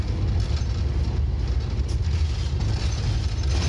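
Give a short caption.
Onboard sound of a Scania N230UD OmniCity bus on the move, heard inside the passenger saloon: its 9-litre five-cylinder diesel engine running under way as a steady, deep drone, with some growl in it.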